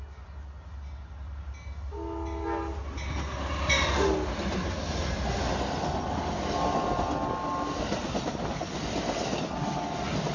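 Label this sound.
passenger train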